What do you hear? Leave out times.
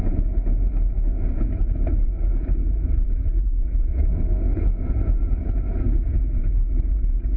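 Polaris RZR side-by-side's engine running under way, its pitch rising and falling again and again as it accelerates and eases off.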